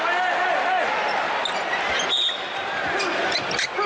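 Court sound from an indoor basketball game: crowd voices calling out, a short high squeak about halfway through, and a basketball being dribbled near the end.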